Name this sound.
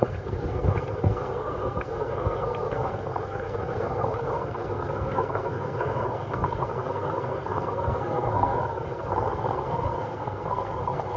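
aquarium water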